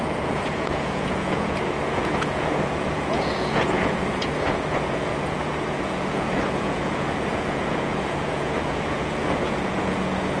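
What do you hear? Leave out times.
A steady engine hum, holding even low tones, under a constant wash of noise.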